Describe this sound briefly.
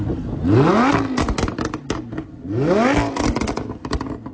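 Lamborghini Huracán's V10 engine revved hard again and again while standing still, each blip of the throttle rising sharply and falling back.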